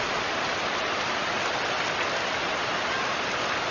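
Heavy rain falling steadily on a muddy dirt path and leafy vegetation: a dense, even hiss with no let-up.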